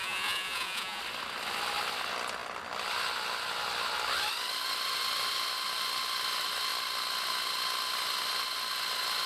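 Corded electric drill running steadily, spinning the oil pump of a Ford 5.0 HO V8 through a priming shaft to build oil pressure before start-up. Its whine wavers at first, then rises in pitch about four seconds in and holds steady.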